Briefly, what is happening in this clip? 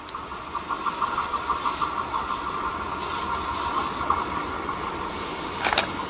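Red double-deck regional push-pull train approaching round a curve, growing louder, with a steady high-pitched whine from the rails and wheels.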